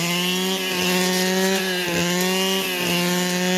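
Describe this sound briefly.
Small two-stroke engine of a handheld power tool running at high revs.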